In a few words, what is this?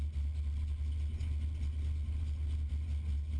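car engine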